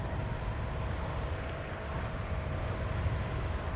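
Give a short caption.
Paramotor engine and propeller in flight.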